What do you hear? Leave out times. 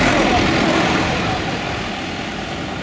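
Road traffic.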